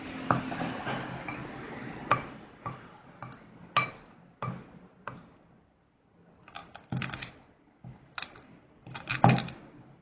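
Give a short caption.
Metal spoon grinding crushed eggshell in a ceramic bowl: irregular clicks and taps of the spoon on the bowl and shell grit.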